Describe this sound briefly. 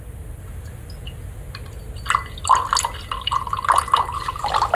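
Water poured from a glass beaker into an empty glass jar.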